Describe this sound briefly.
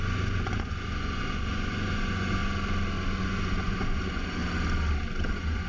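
The engine of a moving road vehicle, its revs rising and falling again and again as it speeds up and slows, over a steady rush of road and wind noise.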